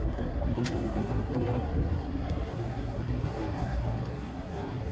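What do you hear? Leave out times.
Hanshin 9000 series electric train heard from inside, gathering speed out of the station: a steady rumble of wheels on rail.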